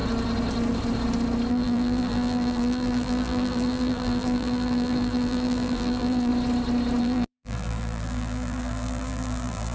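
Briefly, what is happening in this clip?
Ford 8N tractor's four-cylinder flathead engine running steadily under load while it pulls a PTO-driven rotary brush hog mower through tall grass, heard close up from the mower.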